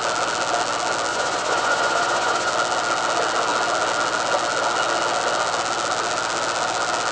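NGF-110 milling machine's spindle running steadily at low speed through its gearbox, its motor fed from a frequency converter, with a steady high-pitched whine over the machine noise.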